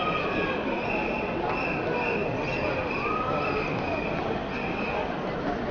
Taranto, Italy - Rally against industrial pollution
Public rally against the pollution created by the ILVA steelworks and ENI petrochemical plant and its link with the rising cases of cancer among the population. The two factories occupies an area that is approximately twice the one occupied by the nearby city of Taranto. This rally was one of the firsts after years of silent witnessing.
Recorded with Zoom H4N